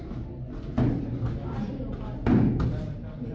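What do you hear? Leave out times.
Full-contact karate sparring: four sharp slaps of kicks and strikes landing on the body and gi.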